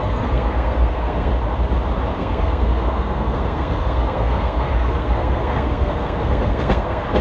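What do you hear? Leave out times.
Steady rumble of an ICF passenger coach's wheels running on the track.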